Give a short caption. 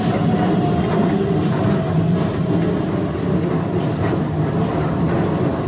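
Hokuso Railway electric commuter train passing close by, its wheels clattering steadily over the rail joints as the cars roll through.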